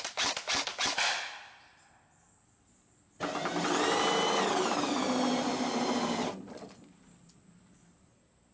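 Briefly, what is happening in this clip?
Airsoft gun firing rapid full-auto bursts of sharp cracks, three long strings with short pauses between.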